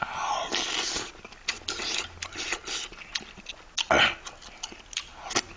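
Close-miked eating: a spoonful of seafood doenjang stew is slurped and chewed, with small clicks of a metal spoon. About four seconds in, the spoon gives a louder knock as it goes back into the stew pot.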